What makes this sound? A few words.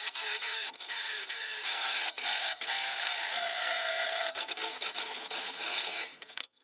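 drill press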